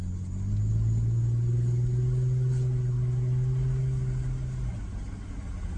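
Lexus GS350's 3.5-litre V6 running through an aftermarket axle-back exhaust, heard from inside the cabin as the car pulls away. It gives a low, deep drone that rises a step and grows louder about a second in, holds steady, then eases off about five seconds in.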